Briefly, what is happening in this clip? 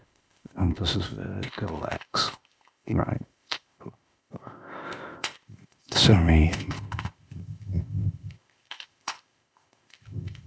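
Keystrokes on a computer keyboard in short runs of clicks, with low wordless vocal sounds from the typist in between.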